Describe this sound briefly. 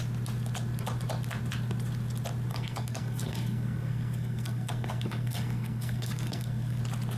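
Hands kneading, folding and stretching slime, with scattered short sticky clicks and little pops at an irregular pace, over a steady low hum.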